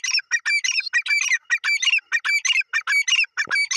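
Grey francolin calling: a loud, rapid run of shrill repeated notes, about three a second without a break.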